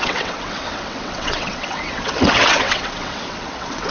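Steady rushing of a fast mountain river, with a brief louder swell of noise about two and a half seconds in.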